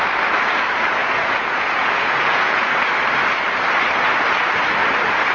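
Audience applauding steadily, a dense, even clapping with no break.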